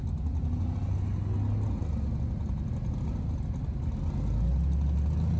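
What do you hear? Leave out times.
Drag-racing V8 engines.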